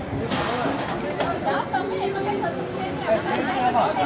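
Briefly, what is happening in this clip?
Background chatter of several people talking at once.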